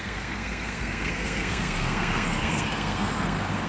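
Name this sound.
car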